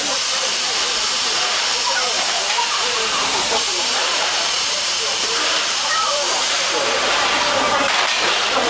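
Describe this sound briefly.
The Man Engine, a giant mechanical miner puppet, venting vapour with a steady loud hiss, with crowd voices underneath.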